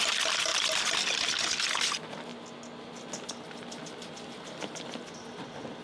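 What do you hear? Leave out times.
Wire whisk beating liquid in a stainless steel mixing bowl.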